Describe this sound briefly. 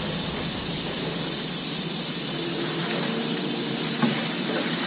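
A steady high-pitched hiss.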